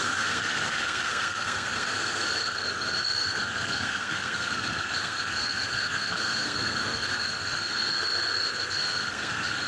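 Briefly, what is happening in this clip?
Wind rushing over the microphone of a sport bike's on-board camera at road speed, with a thin high whistle and the engine faint underneath.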